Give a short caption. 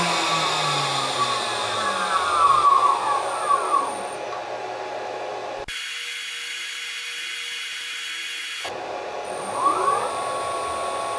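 VFD-driven CNC spindle motor whining as it speeds up and slows down.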